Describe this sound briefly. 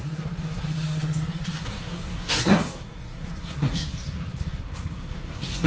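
A vehicle engine running with a steady low hum, broken by several sharp knocks or bangs.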